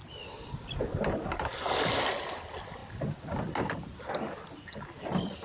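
Sea water slapping and splashing against the side of a small boat's hull in irregular swells, with one sharp knock about three and a half seconds in.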